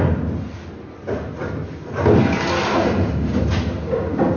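A hollow honeycomb-core IKEA tabletop being pushed in from the side onto the steel frame of a workbench. It knocks against the frame at the start, then scrapes and bumps for a couple of seconds as it slides into place.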